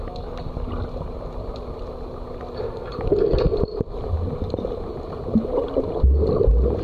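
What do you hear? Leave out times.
Muffled underwater gurgling and rumbling of water moving around the camera, coming in uneven surges.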